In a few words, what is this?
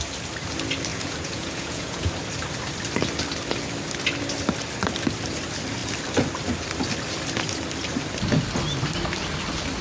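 hoe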